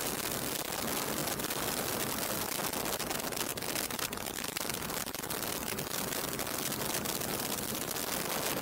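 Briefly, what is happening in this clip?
Loud, steady drone of an aircraft in flight, with wind rushing over the microphone.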